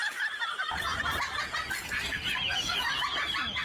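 Birds calling: many short, rapid, overlapping chirps and clucks.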